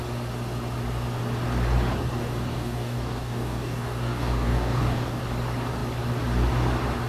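Steady low mechanical hum over a background hiss, swelling slightly a few times.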